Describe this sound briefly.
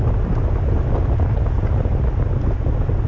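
Wind buffeting the microphone of a camera on a bicycle moving at racing speed: a loud, steady low rumble.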